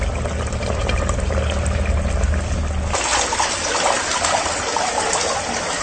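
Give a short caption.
Small tabletop rock-waterfall fountain splashing and trickling steadily.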